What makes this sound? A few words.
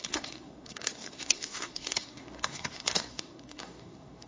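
trading cards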